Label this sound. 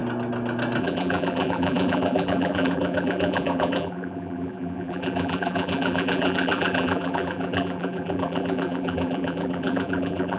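wood lathe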